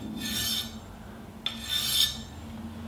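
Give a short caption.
A Kai Shun kitchen knife's edge scraped hard across a ceramic rod to blunt it.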